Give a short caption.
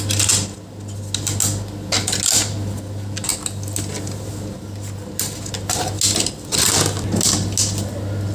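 Small plastic clicks and scrapes of laptop ribbon-cable connectors being unlatched and cables pulled from the motherboard, in scattered clusters over a steady low hum.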